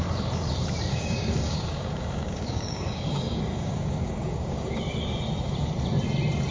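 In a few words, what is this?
songbird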